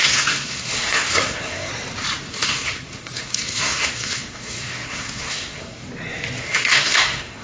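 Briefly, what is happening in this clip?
Nylon band and Velcro of a CAT Combat Tourniquet being handled on a leg: several short rasping rips as the band is pulled tight through its buckle and the Velcro pressed down, with fabric rustling and a few light plastic clicks in between.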